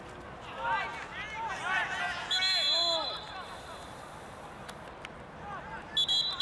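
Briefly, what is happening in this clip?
Referee's pea whistle blown in five short blasts, spread through the stretch, over the shouting voices of youth footballers.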